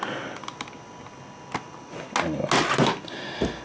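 Handling noise: a few scattered sharp clicks, then a cluster of louder clicks and knocks a little past halfway, as hard plastic objects are moved about.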